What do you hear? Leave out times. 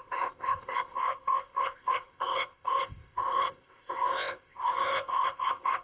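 Boris Brown hen clucking.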